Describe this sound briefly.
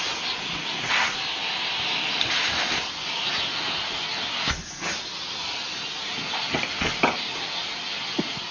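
Vacuum cleaner running, a steady airy hiss of suction, with occasional short knocks and rustles as the nozzle brushes a duvet.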